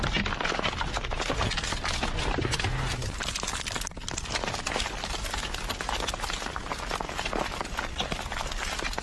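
Volcanic lapilli and stones raining down in a dense, irregular clatter of impacts on the ground and a vehicle's metal frame, over a steady low rushing noise.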